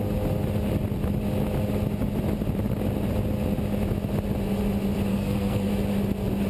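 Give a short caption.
Unipower GT's BMC A-series four-cylinder engine running hard on track, heard from inside the cockpit with road and wind noise.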